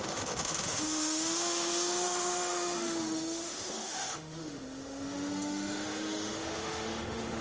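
Two Volvo 940 drag cars, one with a B230 8-valve four-cylinder and the other with a Toyota 2JZ engine, accelerating hard off the start line at full throttle. The engine note climbs through a gear, drops at a gear change about four and a half seconds in, climbs again and drops at another change near the end. The roar fades as the cars pull away down the strip.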